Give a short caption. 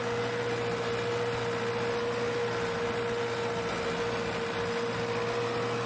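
Fiat 640 tractor's four-cylinder diesel engine running steadily under load while pulling a Raja plough through the soil, heard up close from the tractor.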